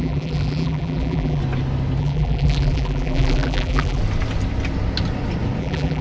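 Truck engine running steadily while driving, heard from inside the cab, with light rattles; the engine note drops a little about three seconds in.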